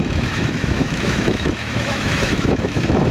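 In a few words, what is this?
tractor engine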